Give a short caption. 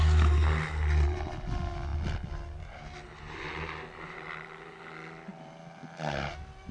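Small radio-controlled 3D helicopter lifting off and flying away: steady rotor noise with a pitched motor and rotor whine that shifts up and down in pitch.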